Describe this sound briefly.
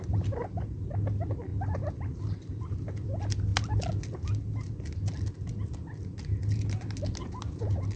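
Several spurfowl pecking seed from a jar and shuffling on gravel: irregular light ticks and scratchy rustles.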